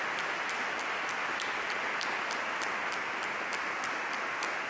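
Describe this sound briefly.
Large audience applauding steadily.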